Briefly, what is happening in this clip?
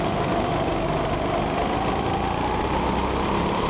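Go-kart engine heard from on board at racing speed, its pitch rising and falling over and over as the driver opens and lifts the throttle through the corners.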